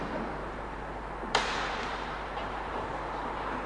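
A single sharp knock about one and a half seconds in, echoing for about a second in a large, reverberant church, over faint steady room hiss.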